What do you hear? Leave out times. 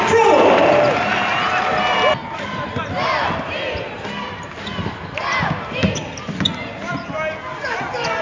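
Basketball game sound in a gym: a ball bouncing on the hardwood court.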